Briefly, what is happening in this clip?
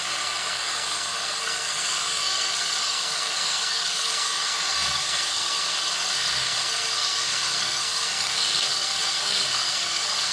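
Power drill running at steady speed, a 2 mm drill bit boring down into a broken M4 steel bolt in a throttle body.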